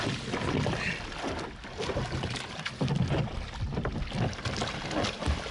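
Water splashing and sloshing around a plastic sit-in kayak as a swimmer hauls himself onto its bow and kicks his legs, with irregular thumps and splashes throughout.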